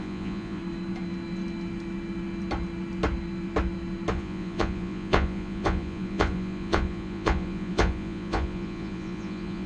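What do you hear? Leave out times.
Hand hammer forging a steel knife blank on an anvil, hammering down steel that is too thick.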